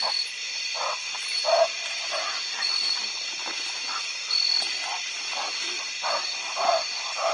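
Night insect chorus, a steady high buzz with a brighter pulsing note recurring about every second or so. Short, irregular, lower sounds come and go through it.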